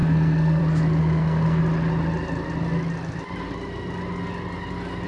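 Tires of an Edison Motors electric truck squealing on a smooth concrete floor as it manoeuvres at low speed, a steady tone that weakens and drops a little about halfway through. The electric drive is otherwise so quiet that the tire squeal is the only thing heard.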